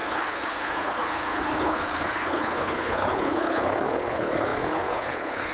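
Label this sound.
truck engine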